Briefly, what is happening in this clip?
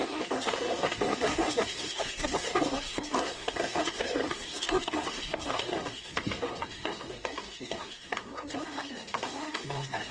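Green coffee beans being stirred with a stick in a pot over a wood fire as they roast, a continuous dense rattling and scraping of beans against the pot.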